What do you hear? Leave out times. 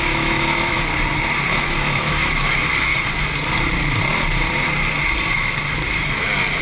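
Dirt bike engine running hard and changing pitch as the throttle rises and falls, with wind rushing over the microphone.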